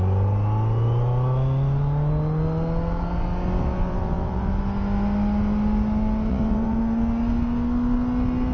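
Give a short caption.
Kawasaki Z900's inline-four engine accelerating hard in first gear.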